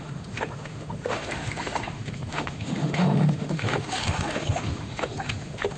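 Water lapping and splashing lightly around small outrigger fishing boats on calm sea, with scattered short clicks and knocks.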